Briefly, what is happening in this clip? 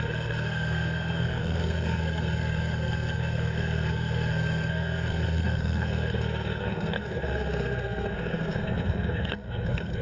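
BMW R 1150 GS's boxer twin engine running under way, heard close up, its revs rising and falling repeatedly.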